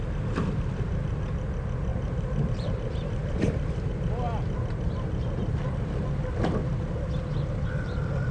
Berlin, Treptower Park, river Spree - rowing regatta training
Treptower Park, at the river Spree, training for a rowing regatta, boats passing-by back and forth, river side ambience
(SD702, DPA4060)